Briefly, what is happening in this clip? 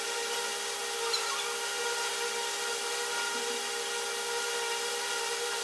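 Steady hum made of several constant tones over an even hiss, unchanging throughout, like a small motor or mains hum.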